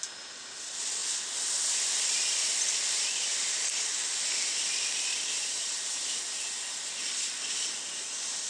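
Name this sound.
gas torch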